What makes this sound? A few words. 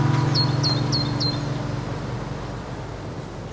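acoustic guitar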